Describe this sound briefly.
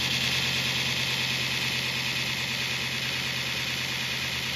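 Fein Grit GI150 belt grinder with GIC centerless attachment grinding a thick-walled 3-inch steel tube: a steady motor hum under the hiss of the abrasive belt on the rotating tube as it feeds through.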